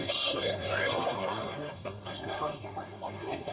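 Several people talking at once in the background, no single voice clear, with one high-pitched voice loudest in the first second. A steady low hum runs underneath.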